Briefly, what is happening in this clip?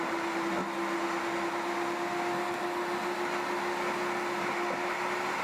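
Steady drone of a car driving, heard from inside the cabin: engine hum and road noise.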